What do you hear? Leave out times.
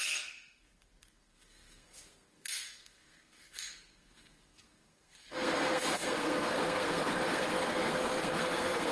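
A few separate clinks of steel plate pieces being handled and set into a magnetic welding square.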